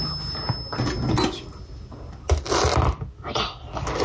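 Indistinct low voice with light handling sounds of a knife and plate on a kitchen counter, in a few short bursts.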